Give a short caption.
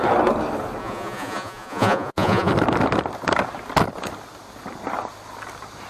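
Casters of a Ridgid wet/dry shop vacuum rolling and rattling over hard floor and paving as it is pulled along, with several sharp knocks and clunks.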